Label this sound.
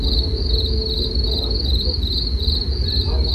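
cricket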